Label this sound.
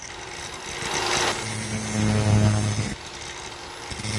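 angle grinder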